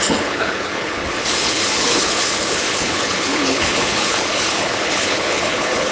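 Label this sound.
water tap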